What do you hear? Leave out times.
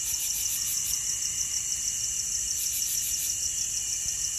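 Crickets chirping at night.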